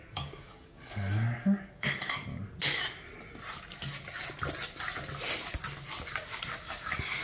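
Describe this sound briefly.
Metal utensil mashing and stirring potatoes in a stainless steel saucepan: a few sharp knocks against the pan.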